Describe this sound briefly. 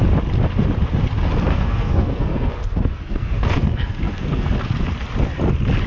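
Heavy wind buffeting on the camera microphone of a mountain bike riding fast down a packed-dirt jump trail, mixed with the rumble of the knobby tyres over the dirt and short knocks from bumps and landings.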